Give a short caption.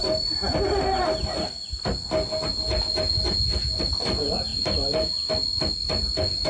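An insect drones on one high, steady note throughout. Under it runs a string of quick clicks and knocks over a low rumble.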